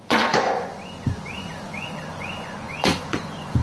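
Two traditional bow shots, each a sharp snap of the string on release followed a quarter-second or so later by the arrow striking the target; the second shot, about three seconds in, is the loudest. Between them a bird chirps the same short note five times.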